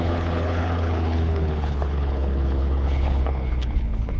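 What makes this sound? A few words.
SUV engine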